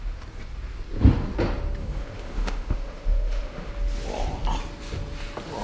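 A person climbing into a car's driver seat: a thump about a second in, then a few light clicks and rustles of body and upholstery. A faint steady tone runs from about two seconds in until near the end.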